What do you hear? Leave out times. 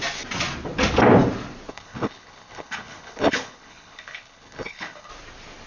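Wooden boards and blocks being handled on a wooden workbench: scattered knocks and clatters.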